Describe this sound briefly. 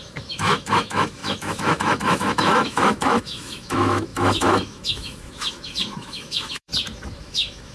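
Power drill driving screws into a wooden block.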